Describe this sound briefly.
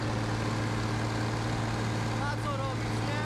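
Bizon combine harvester's diesel engine running steadily at working speed, heard close up over the open engine bay. The engine is labouring under a heavy crop of rye.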